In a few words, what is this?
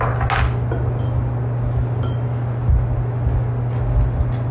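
kitchen utensils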